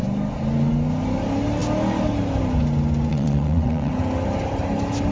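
Ford F-150 SVT Lightning's 5.8-litre V8 under hard acceleration, heard from inside the cab. The engine note climbs, dips briefly about one and a half seconds in as the automatic shifts up, then pulls steadily again.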